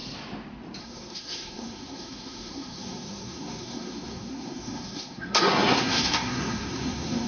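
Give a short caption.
Fiber laser cutting machine (3 kW) cutting 8 mm carbon steel.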